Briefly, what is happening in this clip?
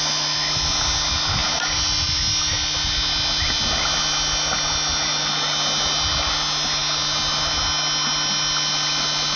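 Soft sloshing of river water as an African elephant wades through it, over a steady electrical hum and whine.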